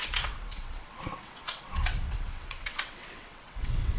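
Computer keyboard being typed on: a quick, faint run of key clicks as numbers are entered, with a couple of dull thumps.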